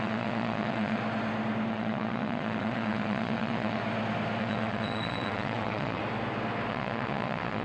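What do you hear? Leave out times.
Heavy truck diesel engines running steadily with a constant droning hum.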